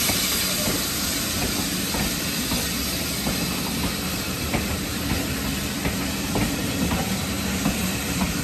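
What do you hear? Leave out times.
USATC Class S160 steam locomotive 'Omaha' coming in and passing close by.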